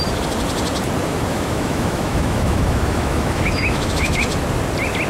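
Songbirds calling outdoors: brief high whistles, a couple of rapid ticking trills, and three quick paired chirps in the middle. Under them runs a steady low rumble of background noise.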